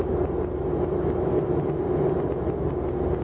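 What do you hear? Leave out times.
Steady airliner cabin noise in cruise: engine and airflow drone with a constant hum, unchanging throughout.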